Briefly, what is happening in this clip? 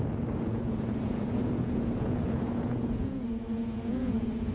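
A small drone's electric motors and propellers hum at a steady pitch, close to the microphone, over a rumbling rush of air noise.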